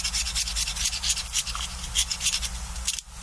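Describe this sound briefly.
Utility-knife blade shaving the wood of a coloured pencil to a point: a continuous run of quick, short, dry scraping strokes.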